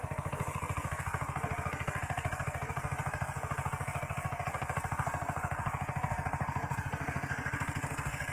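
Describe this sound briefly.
Walk-behind power tiller's engine running steadily with a fast, even chugging while its rotary tiller works the soil.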